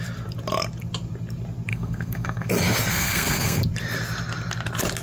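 Rubber protective boot being pried and stretched off a handheld EMF meter's plastic case: rubbery scraping and squeaking, loudest for about a second midway, with a short sharp click near the end.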